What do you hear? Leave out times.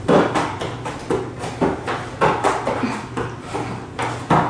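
Hands and forearms thudding onto a yoga mat over a wooden floor while moving up and down between forearm plank and high plank.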